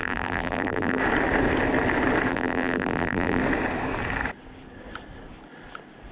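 Steady rushing noise of a mountain bike being ridden down a trail, picked up by the action camera. It cuts off suddenly about two-thirds of the way through, giving way to a much quieter background with faint, irregular ticks.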